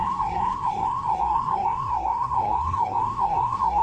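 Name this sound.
ambulance siren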